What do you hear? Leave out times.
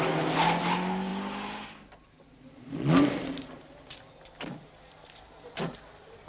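A motor vehicle going by.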